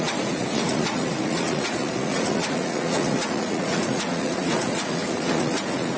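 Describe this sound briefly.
SimSun Alpine-145 gripper-type UV spot coater running: a steady mechanical clatter with a continuous run of quick clicks as sheets feed through.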